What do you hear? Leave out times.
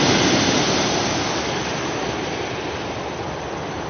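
Sea waves breaking and washing up a round-pebble beach.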